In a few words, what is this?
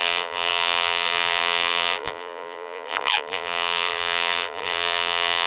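abrasive sheet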